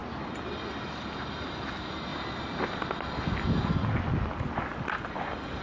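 Outdoor ambience with wind buffeting the microphone, rising to a gusty low rumble through the middle, and one sharp click near the end.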